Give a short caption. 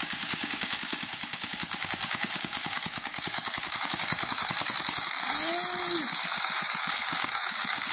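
Small World Toys Catch of the Day toy fishing set clicking rapidly and continuously, a dense mechanical ratcheting rattle.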